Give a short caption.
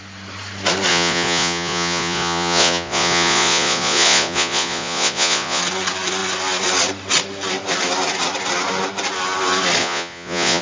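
A power tool's motor running with its pitch wavering under changing load, dropping away briefly several times.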